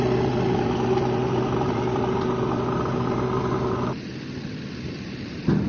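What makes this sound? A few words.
diesel engine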